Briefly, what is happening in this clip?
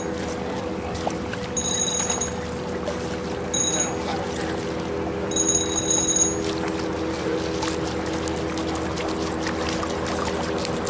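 Fishing reel being cranked in four short spurts of high whirring as a hooked crappie is reeled in, over the low steady hum of the boat's motor at trolling speed. Small splashes and drips follow as the fish comes up to the boat.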